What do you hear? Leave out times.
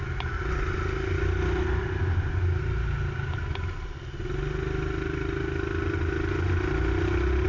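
Small motorcycle's engine revving up and easing off again and again as it is ridden through tight corners, its pitch rising under throttle and dropping back between.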